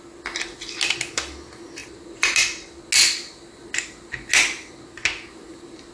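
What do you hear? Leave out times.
Pietta reproduction Colt percussion revolver's action clicking as it is worked by hand.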